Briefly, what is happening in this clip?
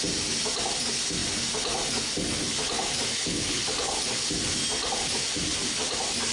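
1923 R. Wolf steam engine running under steam.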